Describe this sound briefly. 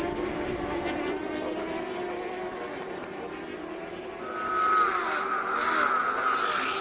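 Racing superbike engine heard from an onboard camera at high revs, its pitch rising and falling through gear changes.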